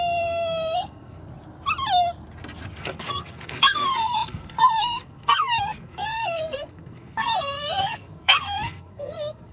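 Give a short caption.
A dog whining: a long falling whine.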